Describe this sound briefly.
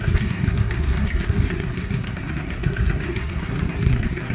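Small fishing boat's engine running steadily at low speed, a constant hum over a low rumble.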